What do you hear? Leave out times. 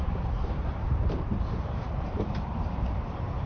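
Steady low rumble of wind buffeting the microphone.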